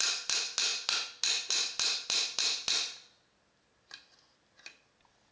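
Small hammer tapping the end of a metal rod to drive a tiny part of an Adams Arms gas piston kit flush into a hole in an AR-15 upper receiver. It makes a quick even run of about a dozen sharp metallic taps, roughly three a second, that stop about two and a half seconds in, followed by a few lighter clicks.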